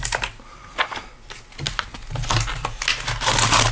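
Foil trading-card pack wrappers crinkling and rustling as packs are handled, with light clicks and taps of cardboard boxes being moved.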